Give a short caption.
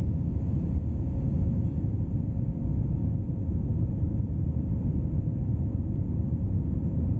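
Steady cabin noise of an Airbus A320 airliner in flight: a deep, even rumble of engines and airflow with a faint steady hum.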